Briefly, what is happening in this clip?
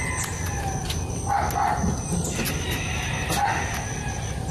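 Baby squirrel sucking puppy milk from a drinking tube fixed through its cage bars.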